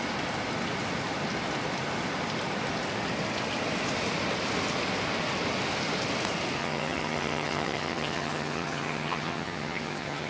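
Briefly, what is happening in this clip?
Rain falling steadily and hard, a dense even hiss of drops hitting the street and nearby surfaces.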